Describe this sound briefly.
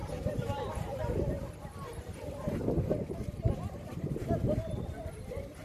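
Several women's voices together over the thud and shuffle of feet as a group dances round in a circle.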